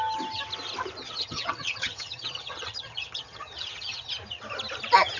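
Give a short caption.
Free-range chickens, hens and young birds, clucking and peeping around the feed.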